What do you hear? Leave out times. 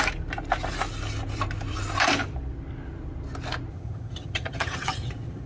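Plastic drawers of a small-parts organizer being slid and knocked, with small metal parts rattling inside them.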